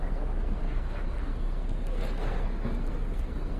Place Charles de Gaulle, Lille, France - (406) Soundwalk around La GrandPlace in Lille
Binaural soundwalk around Place Charles de Gaulle (La Grand'Place) in Lille.
recorded with Soundman OKM + Sony D100
sound posted by Katarzyna Trzeciak
Hauts-de-France, France métropolitaine, France, 14 November 2018